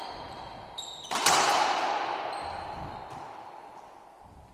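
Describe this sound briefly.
Racquetball rally.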